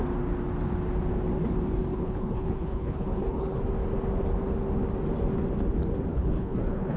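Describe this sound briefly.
Scooter riding along: a steady motor hum over wind and rolling noise.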